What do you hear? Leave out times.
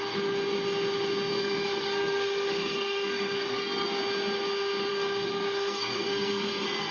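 CNC wood router milling a relief carving with a fine tapered engraving bit: a steady high spindle whine over the scratchy rustle of the cutter working through the wood.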